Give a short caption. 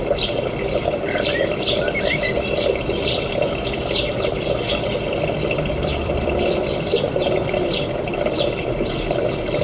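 Outdoor garden ambience: small birds chirping and twittering on and off throughout, over a steady low hum and hiss.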